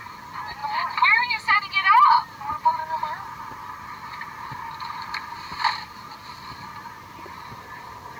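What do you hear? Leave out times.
Thin, tinny voices of people arguing, played back from a video through a phone speaker.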